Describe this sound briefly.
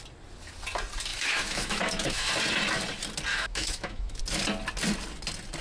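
Lit charcoal tipped out of a metal chimney starter into a charcoal grill, the coals clattering and tinkling as they spill.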